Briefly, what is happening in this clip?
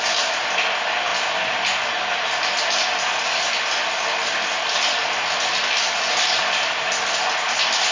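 Water spraying steadily from a handheld shower hose onto a dog's fur and the tiled shower floor: a steady hiss with fine spattering.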